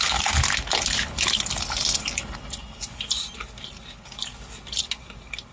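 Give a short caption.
Close-up biting and chewing of a hamburger held in a paper wrapper, the paper crinkling with it.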